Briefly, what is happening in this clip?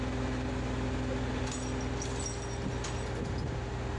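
An engine running at a steady speed.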